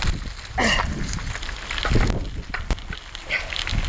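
Low rumbling wind and handling noise on a handheld camera's microphone, with a few knocks and a thump about two seconds in.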